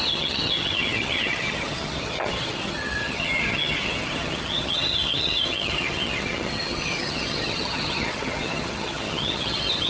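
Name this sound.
songbird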